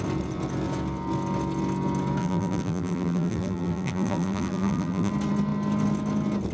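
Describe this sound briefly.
VW Polo 1.4 16V rally car's four-cylinder engine running hard, heard from inside the cabin over steady road noise. The revs hold steady for most of the time.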